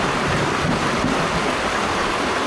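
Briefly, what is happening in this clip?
Steady rushing noise with no pitch, like running water.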